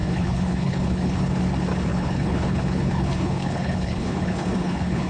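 A steady low machine hum made of a few constant low tones over a faint even hiss, unchanging throughout.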